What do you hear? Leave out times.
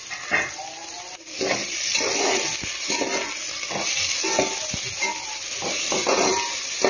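Chopped onions sizzling in hot oil in a metal pot, with frequent short scrapes and knocks of a utensil stirring them against the pot.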